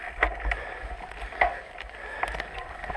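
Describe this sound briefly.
Mountain bike rolling over a rough dirt single track: continuous tyre and trail noise with a low rumble of wind on the microphone, and several sharp knocks and clicks as the bike jolts over bumps.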